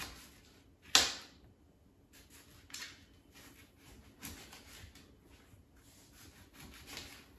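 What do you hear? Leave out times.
Knife slicing a lemon on a cutting board: faint, irregular cutting strokes and taps of the blade on the board.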